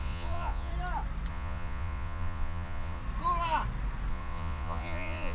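Low, steady rumble of a car's running engine heard from inside the cabin, with a few short snatches of voices.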